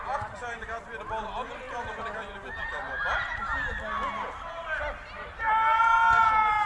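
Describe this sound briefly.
Children's voices calling out in scattered bursts.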